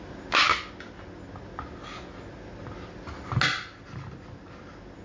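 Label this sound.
pistol holster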